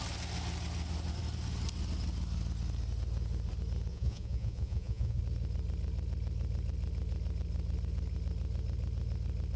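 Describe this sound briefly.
Rover P6 3500's freshly started V8 idling.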